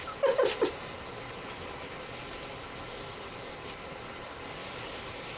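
A brief pitched vocal sound just under a second long, about half a second in, then quiet, steady room tone.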